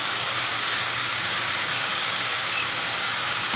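Floured squid rings deep-frying in hot oil in a pan: a steady sizzle.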